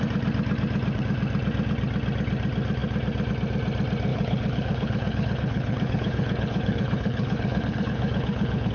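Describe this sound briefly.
Honda VT1300CX Fury's 1312 cc V-twin idling steadily through an aftermarket Cobra exhaust, its pulses even and its speed unchanging.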